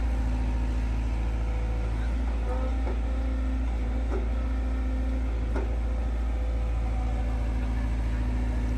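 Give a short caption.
Sumitomo SH long-reach excavator's diesel engine running steadily as the boom and bucket work, a low drone with a humming tone that drops in and out.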